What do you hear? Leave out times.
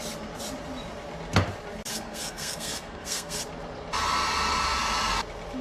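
Hands rubbing and smoothing a car's fabric headliner in quick, scratchy strokes.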